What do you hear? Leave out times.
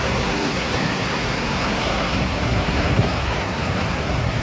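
Creek in flood after heavy rains: brown water rushing and churning through a concrete-edged channel, a steady rushing sound throughout.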